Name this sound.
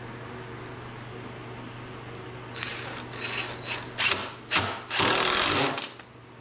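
impact driver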